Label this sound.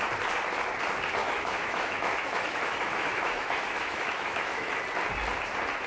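audience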